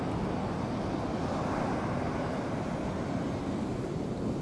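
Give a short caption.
Steady rushing roar of ocean surf and wind on the microphone.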